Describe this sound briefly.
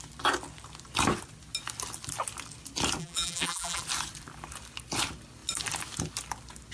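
Thick slime being pressed, poked and kneaded by hand in a glass bowl, giving irregular sticky pops, clicks and squelches.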